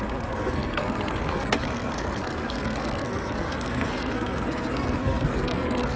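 Steady low rumble and hiss of harbour background noise, with a faint steady hum and a single click just under one and a half seconds in.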